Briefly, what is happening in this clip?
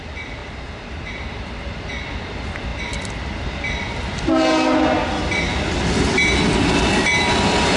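A train approaching and passing close.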